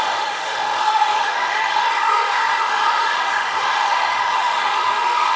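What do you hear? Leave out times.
Large concert crowd cheering and chanting steadily, with scattered whoops rising out of the din.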